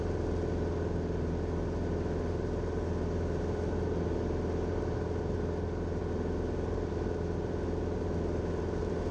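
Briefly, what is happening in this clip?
Grumman Tiger's four-cylinder Lycoming O-360 engine and propeller running steadily in flight, heard from inside the cockpit as a loud, even drone.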